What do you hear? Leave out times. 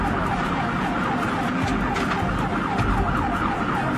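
Emergency vehicle siren sounding a fast, repeating falling yelp, over the low rumble of road and engine noise.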